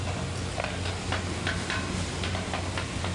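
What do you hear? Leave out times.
Irregular light clicks and taps of hand work on a carved wooden plate as small inlay pieces are set into it.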